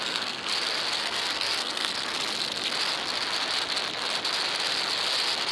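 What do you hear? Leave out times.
Wind rushing over the microphone of an action camera on a motorcycle riding at speed, a loud, steady, unbroken noise that buries the engine.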